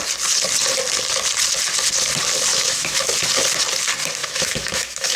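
A whisk beating a thin chickpea-flour batter in a plastic mixing bowl: a fast, steady run of short clicking strokes against the bowl.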